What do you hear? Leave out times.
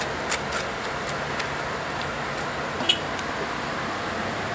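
Scania L113CRL buses' diesel engines idling with a steady low hum.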